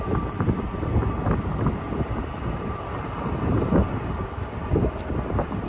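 Toyota Tacoma pickup rolling slowly over a rocky dirt track: its tyres crunch on gravel, with many small clicks and knocks of stones and a steady low rumble. Wind buffets the outside-mounted microphone.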